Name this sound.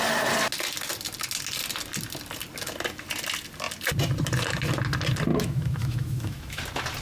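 faucet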